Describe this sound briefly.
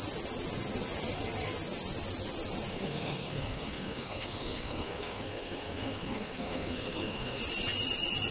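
Continuous high-pitched insect chorus, a steady unbroken trill of crickets or similar insects.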